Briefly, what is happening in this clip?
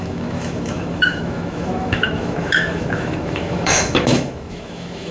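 Wooden rolling pin working dough on a metal worktop: a few light knocks against the metal with a short ring.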